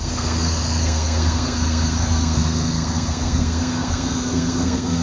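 Small fishing boat's outboard motor running steadily with the boat underway, coming in abruptly just after the start.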